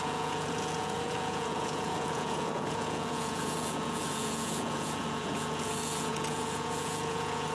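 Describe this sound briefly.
Kubota RTV 1140 CPX's three-cylinder diesel engine running steadily as the tracked vehicle drives through deep snow, with a steady whine over a noisy rush.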